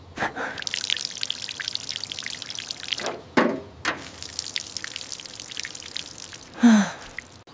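Water sprinkling and dripping from a watering can onto soil and seedlings, in two stretches with a short break in the middle. A brief loud falling swoosh comes about six and a half seconds in.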